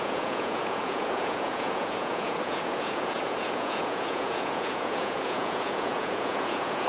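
Scrape Master deer-lure spray bottle squirted over and over into a scrape, faint quick squirts at about three to four a second.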